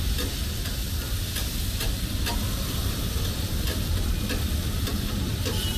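Liver sizzling as it fries in a pan and is stirred, with sharp knocks about twice a second, over a low traffic rumble.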